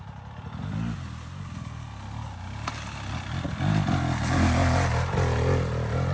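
Dirt bike engine revving unevenly, pitch rising and falling with the throttle as it rides through a muddy rut. It grows louder and is loudest from about three and a half seconds in as the bike passes close by, dropping away just before the end.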